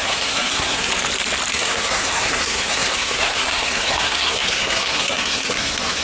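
Steady splashing, running water with a constant rush and many small droplet ticks.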